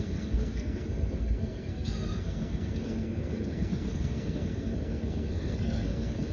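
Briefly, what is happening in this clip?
Freight cars rolling past on the rails: a steady rumble of steel wheels on track, with a few sharp clicks and knocks scattered through it.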